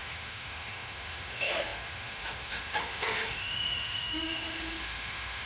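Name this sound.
train air hiss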